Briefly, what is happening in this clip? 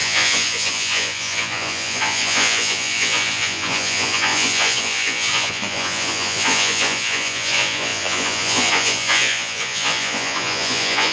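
Automated switch-assembly line machinery running steadily: a constant hiss over a low hum, with frequent small clicks and clatters.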